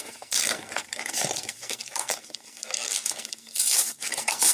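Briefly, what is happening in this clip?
Plastic toy packaging being torn open and crinkled by hand to unbox a small action figure.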